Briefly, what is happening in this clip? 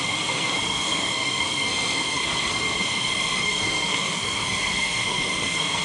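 F-16 jet engine running on the ramp.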